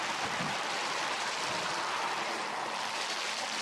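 Steady rushing noise of heavy rain mixed with the distant engine noise of a KLM Embraer 195-E2 jet airliner moving along the runway.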